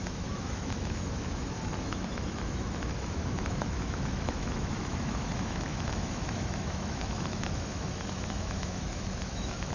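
Steady hiss of falling water on a stone fountain basin and its pool, with a few faint scattered ticks and a faint low hum underneath.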